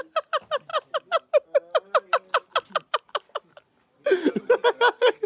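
A person laughing in a long run of quick, high-pitched pulses, about six a second, then a short pause and a louder burst of laughter a little over four seconds in.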